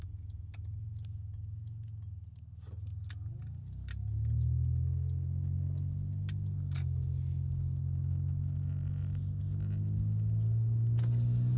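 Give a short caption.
Turbocharged Honda J30A1 3.0-litre V6 heard from inside the Accord's cabin while driving.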